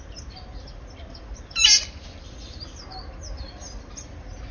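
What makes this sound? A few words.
drongo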